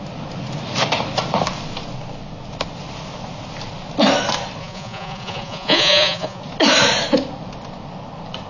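A young woman crying in short, gasping sobs. A few small catches come between a half and one and a half seconds in, then louder sobs about four, five and a half and six and a half seconds in.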